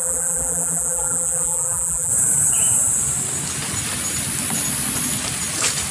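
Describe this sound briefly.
Insects droning in a steady, high-pitched chorus.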